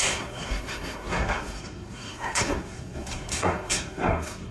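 Slide-bolt latch and door of a metal wire dog crate rattling and knocking as a dog licks and pushes at it from inside: about five separate knocks at uneven intervals.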